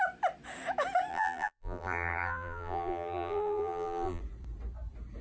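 A calico cat gives one long, low yowl lasting about two and a half seconds. It starts a little higher, holds a steady pitch and stops abruptly.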